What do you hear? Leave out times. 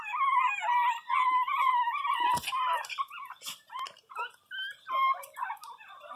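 Several pinscher puppies crying at once.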